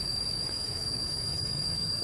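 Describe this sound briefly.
Steady chorus of insects around the pond, a constant high-pitched drone.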